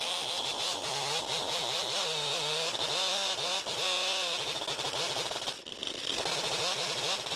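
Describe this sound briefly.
Two-stroke chainsaw running at idle.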